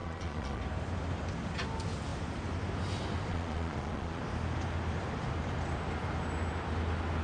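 City street traffic: a steady low rumble of passing road vehicles.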